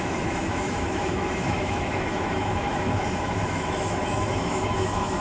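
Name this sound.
ambience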